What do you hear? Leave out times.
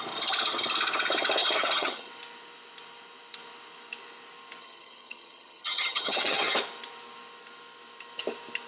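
Disc sander with a 40-grit pad grinding the flange face of a cast-iron turbocharger turbine housing in about seven loud, harsh passes, the last one longest, with the motor humming steadily between passes. The housing is being flattened so that its gasket will seal again.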